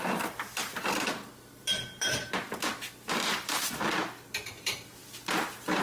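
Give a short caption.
Drinking glasses clinking and knocking as they are picked up and set into a dishwasher's wire top rack, with rattles of the rack.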